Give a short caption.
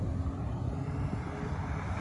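UAZ off-road vehicles' engines revving hard through deep mud, the engine pitch rising and falling with the throttle.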